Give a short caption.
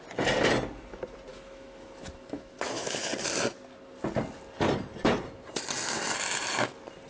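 Welder tack-welding steel square tubing.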